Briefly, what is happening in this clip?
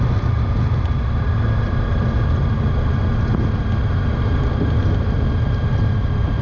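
Honda ST1300 Pan European motorcycle under way: its V4 engine and wind make a steady low rumble, with the engine pitch drifting slowly as the speed changes.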